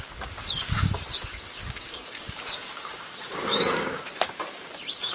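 Birds calling over and over with short, falling chirps. A low rumble comes about a second in, and a brief rushing noise about three and a half seconds in.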